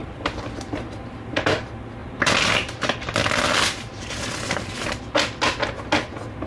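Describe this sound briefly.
A deck of tarot cards being shuffled by hand.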